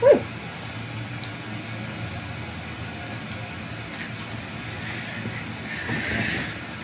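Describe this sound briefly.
People eating gupchup (pani puri).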